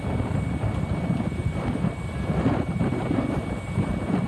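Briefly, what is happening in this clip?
Wind buffeting the microphone: a loud, rumbling, gusting rush, with a faint steady high whine underneath.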